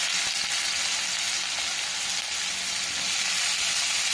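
Freshly added chopped onions and green chillies sizzling in hot oil in a kadhai, a steady frying hiss.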